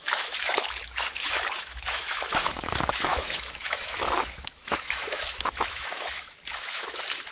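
Shallow water splashing and sloshing around a man's legs as he wades through knee-deep floodwater, in uneven surges with each stride.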